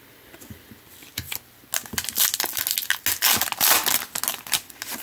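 Foil wrapper of a 2014 Panini Prizm football card pack being torn open and crinkled by hand: a run of irregular crackles starting about one and a half seconds in, loudest a little past the middle.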